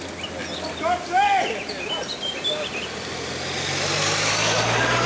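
Motorcycle engine running and growing louder as the bike approaches, with spectators' voices and a loud call about a second in. The sound cuts off abruptly near the end.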